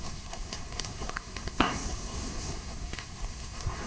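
Small screwdriver tightening a screw into the plastic front-fork parts of a 1:6 scale model kit: faint scattered clicks and creaks, with one sharper click about two seconds in.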